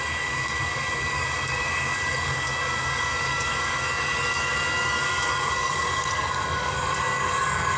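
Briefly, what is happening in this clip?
Webasto Thermo Top C coolant heater running through its cold start.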